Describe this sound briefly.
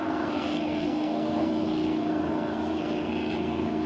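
Engines of several racing powerboats running flat out together, a loud unbroken drone whose pitch slides down and back up as the boats pass and round the course.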